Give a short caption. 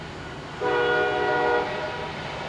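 Diesel train horn of a departing Metra commuter train sounding four blasts, long, long, short, long: the standard signal for approaching a grade crossing. A steady low rumble of the moving train runs under it.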